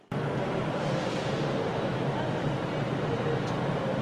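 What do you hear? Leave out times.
Steady hum of a Virgin Class 390 Pendolino electric train standing at the platform, heard close beside its bodyside.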